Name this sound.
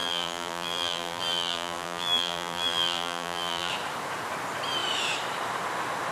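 songbird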